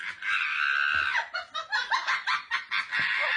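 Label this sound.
laughter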